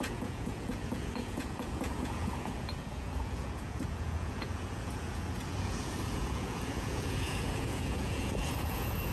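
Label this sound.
cooking utensils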